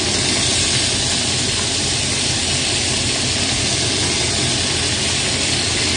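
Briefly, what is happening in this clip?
Pieces of hairtail frying in hot oil in a wok.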